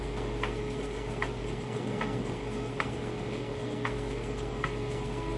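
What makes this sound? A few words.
ticking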